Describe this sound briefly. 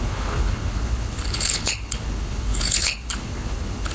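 Scissors snipping through wet hair in a self-haircut.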